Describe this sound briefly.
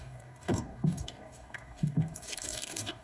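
A few sharp clunks as the Keurig Mini's plastic water-reservoir lid is lifted open.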